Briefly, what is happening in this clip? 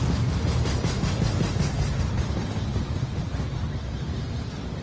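Norfolk Southern freight train rolling past, its wheels clacking over the rails.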